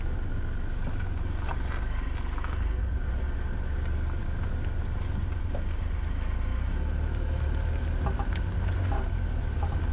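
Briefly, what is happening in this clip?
Underside of a 2020 Ford Escape 1.5L EcoBoost while moving slowly: a heavy low rumble with a steady high whine from the rear of the car, the rear-end noise the owner is chasing.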